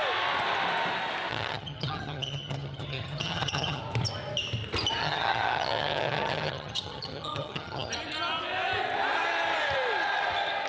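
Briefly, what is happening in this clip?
Basketball game sound in a gymnasium, cut together from several plays: the ball bouncing on the hardwood, sneakers squeaking and spectators' voices in an echoing hall.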